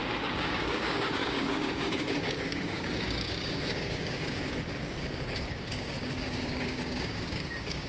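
Tractor engines running close by, a loud, steady mechanical noise that holds the whole time.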